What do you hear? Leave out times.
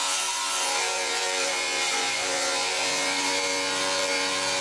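Abrasive work on the new bronze bell's outer surface to give it its shine.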